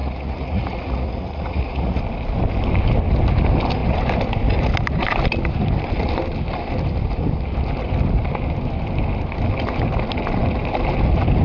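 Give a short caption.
Mountain bike descending a loose gravel and dirt trail at speed: wind buffeting the action camera's microphone over the rumble of the tyres on the stones, with a few sharp knocks as the bike hits bumps.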